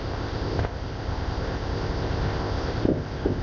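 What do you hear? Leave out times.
Steady hiss and low hum of a worn 1930s optical film soundtrack.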